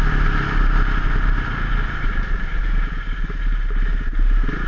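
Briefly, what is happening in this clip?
Single-cylinder enduro dirt bike engine running and revving while riding a rough dirt lane, heard from a helmet-mounted camera.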